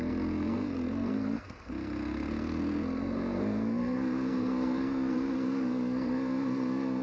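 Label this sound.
motorcycle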